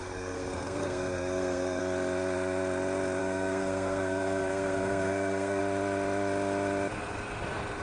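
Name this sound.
motorized bicycle engine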